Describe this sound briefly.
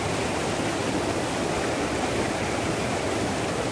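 Muddy floodwater rushing and churning over boulders in a swollen river, a steady loud rush of turbulent water.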